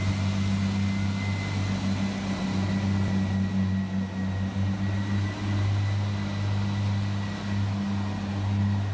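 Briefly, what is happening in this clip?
Iarnród Éireann 22000 Class InterCity Railcar (ICR) moving off along the platform, its underfloor diesel engines giving a steady low drone that fades as the train draws away.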